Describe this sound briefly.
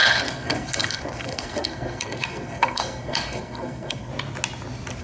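Wooden toy train and wooden track pieces clicking and knocking, an irregular run of sharp clicks as they are handled and rolled.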